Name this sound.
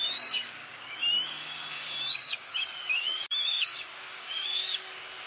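bald eagle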